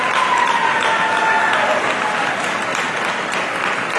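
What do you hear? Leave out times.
Ringside audience applauding, a dense patter of clapping that slowly grows quieter.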